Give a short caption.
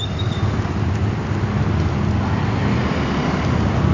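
Street traffic: a steady rumble of motor vehicles.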